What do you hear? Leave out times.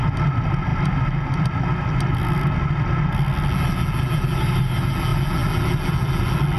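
Wind buffeting the microphone of a handlebar-mounted action camera on a moving road bike, a steady loud low rumble mixed with tyre and road noise.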